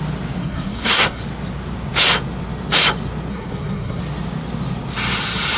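Mouth-blowing through a removed fuel-line banjo bolt to clear dirt from its passage: three short puffs of air, then a long steady blow starting about five seconds in, the air now passing through.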